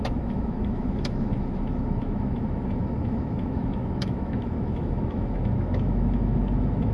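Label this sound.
car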